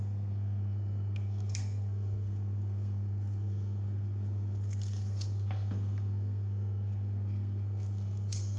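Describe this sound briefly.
A steady low hum, the loudest sound, with plastic packaging crinkling and small clicks and rustles as goods are handled.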